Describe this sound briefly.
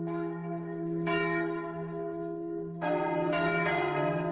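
Bronze church bells cast by Luigi Magni, from a three-bell set in E-flat major, swung full circle by ropes and ringing.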